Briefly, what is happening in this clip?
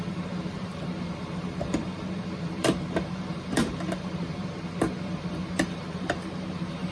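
Irregular sharp clicks and taps of a long screwdriver working the screws in a boombox's plastic rear case.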